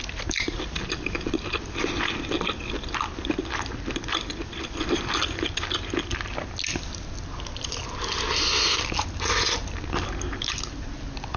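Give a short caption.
Close-miked eating of crab meat in Alfredo sauce: wet chewing and lip-smacking with many short, sharp clicks.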